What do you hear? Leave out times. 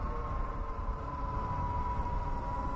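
Electric motorbike's drive motor whining over wind and road rumble.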